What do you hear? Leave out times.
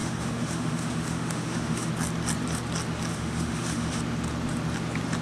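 Lop-eared rabbit chewing curly kale: a rapid run of crisp little crunches, over a steady low hum.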